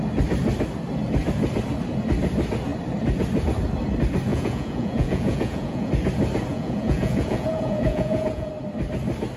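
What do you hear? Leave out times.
Railway level-crossing alarm ringing steadily while a freight train's rumble builds.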